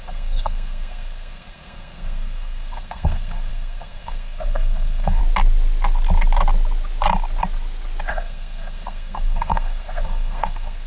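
Birds pecking and cracking seed on a wooden platform feeder: irregular small taps and clicks, busiest in the middle stretch.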